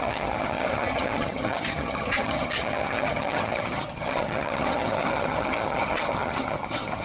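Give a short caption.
Plastic toy dump truck being pushed over concrete paver tiles: its wheels rattle and scrape steadily, with many small clicks and knocks along the way.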